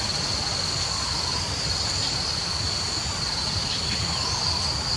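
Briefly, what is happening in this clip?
Insects trilling in a steady high-pitched chorus.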